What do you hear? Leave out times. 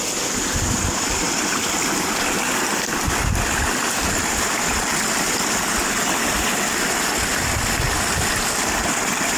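Creek water flowing and trickling steadily.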